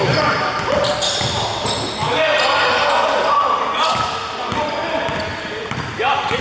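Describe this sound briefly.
Basketball bouncing on a hardwood gym floor with many short thuds, mixed with players' voices, all echoing in a large gym.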